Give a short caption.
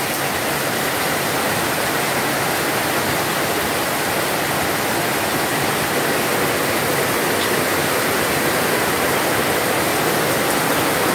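Heavy tropical downpour: a steady, dense hiss of rain falling on the ground, the standing floodwater and the roofs.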